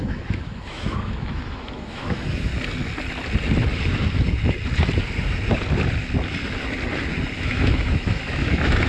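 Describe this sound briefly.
Mountain bike riding fast down a dirt singletrack: wind buffeting the microphone over tyre noise on dirt and the frame rattling and knocking over bumps.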